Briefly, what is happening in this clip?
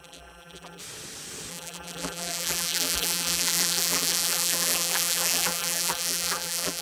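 LB&SC E4 class 0-6-2 tank steam locomotive approaching and passing at low speed, with loud steam hissing over a low rumble of the wheels and a few sharp knocks.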